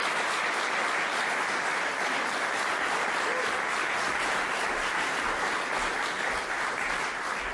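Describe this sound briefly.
Audience applause.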